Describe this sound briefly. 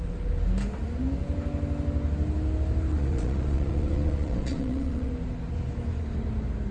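Transbus Trident bus engine and ZF automatic gearbox heard from inside the saloon while driving. The engine note rises and falls several times as it accelerates, changes gear and eases off, over a steady low rumble. The gearbox is one the title calls slipped.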